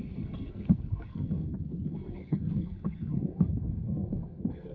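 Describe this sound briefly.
Water slapping and lapping against a fishing kayak's hull, with irregular knocks and clicks over a steady low rumble.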